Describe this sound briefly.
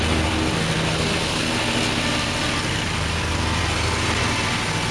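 Scag Cheetah zero-turn commercial mower running steadily while cutting tall thick grass.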